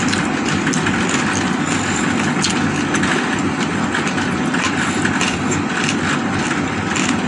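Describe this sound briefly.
Chewing and mouth clicks of someone eating rice and chicken by hand, with a few short sharp clicks scattered through, over steady background noise.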